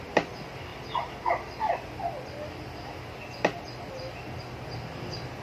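Dog whimpering: a quick run of four or five short whines, each falling in pitch, about a second in, between two sharp clicks.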